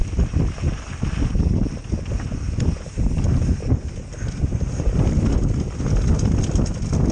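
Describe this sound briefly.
Wind buffeting a helmet-mounted camera's microphone as a mountain bike rolls along a dirt trail, with a low rumble of the tyres on dirt that rises and falls in gusts.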